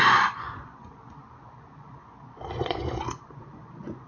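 A boy drinking water from a glass: a short, loud, breathy burst of mouth noise at the start, then a second shorter sip or gulp sound about three seconds in.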